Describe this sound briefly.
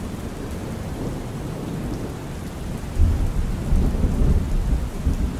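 Steady rain with rolling thunder.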